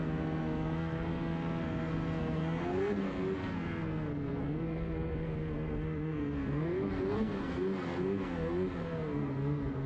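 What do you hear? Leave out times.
Snowmobile engine running at a steady throttle.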